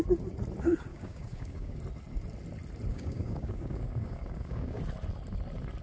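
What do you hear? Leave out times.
Wind buffeting the microphone on an open boat, a steady low rumble.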